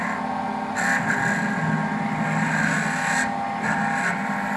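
Automatic wood bead-making lathe running: a steady motor hum with a higher cutting whine as the bead cutter bites into the spinning wooden dowel. The cutting noise comes and goes in several short spells, about a second in, again from about two to three and a half seconds, and near four seconds.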